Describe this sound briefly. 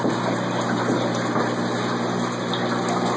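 Steady rush of circulating water from a saltwater stock-tank aquarium's pumps and return plumbing, with a steady low pump hum underneath.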